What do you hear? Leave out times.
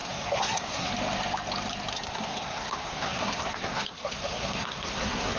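Water running and splashing in a fish-rearing tank.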